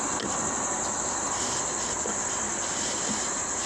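Steady, high-pitched drone of insects from the roadside vegetation, with one sharp click about half a second in.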